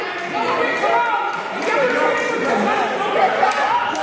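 A man's voice chanting into a microphone through a sound system in a large hall, with other voices calling out around it.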